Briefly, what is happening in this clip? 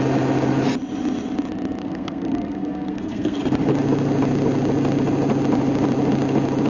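Metal lathe running and turning a steel workpiece, a steady machine hum with a low drone.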